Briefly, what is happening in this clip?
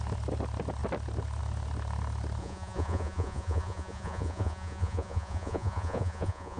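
Single-engine propeller aircraft's engine idling, heard from inside the cabin as a steady low drone.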